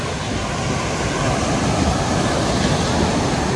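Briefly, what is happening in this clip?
Surf washing onto a sandy beach.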